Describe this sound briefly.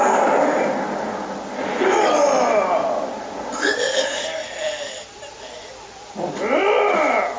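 Voices in an anime fight scene groaning and straining in drawn-out cries whose pitch rises and falls, several in a row with short gaps.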